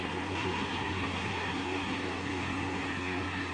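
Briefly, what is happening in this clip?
Massey Ferguson diesel tractor engines running steadily in deep mud: a loud, even drone with a strong low hum.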